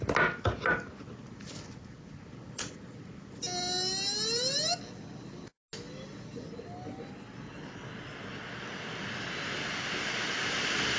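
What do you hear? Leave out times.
Samsung Spinpoint F3 EcoGreen HD203WI 2TB hard drive, running with its cover open: a few sharp clicks and a brief rising whine come first.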